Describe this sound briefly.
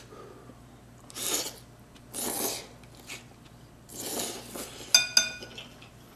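A person eating ramyeon noodles.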